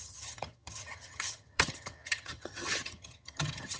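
Paper banknotes and cash envelopes being handled: a string of rustles, crinkles and small sharp taps, loudest about two seconds in.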